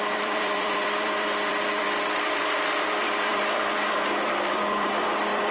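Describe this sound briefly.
Helicopter in flight, heard from inside the cabin: a steady turbine whine of several held tones over an even rushing noise.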